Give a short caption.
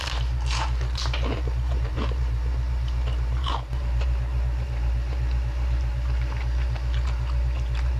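Chicharon (deep-fried pork rinds) being bitten and chewed close to the microphone.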